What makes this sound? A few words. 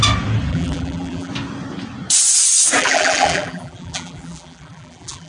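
paint sprayer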